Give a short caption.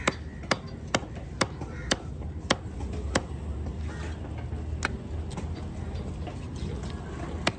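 Knife chopping fish on a wooden chopping block: sharp knocks of the blade through the flesh into the wood.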